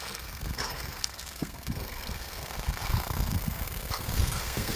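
Bottlenose dolphins heard through a hydrophone: faint high whistles gliding in pitch, one falling whistle about four and a half seconds in, with a few clicks, over a steady low crackle of underwater noise.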